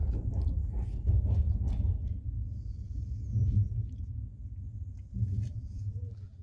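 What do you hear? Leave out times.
Low rumble of a passenger train running on the rails, heard from inside the carriage, with a few faint clicks.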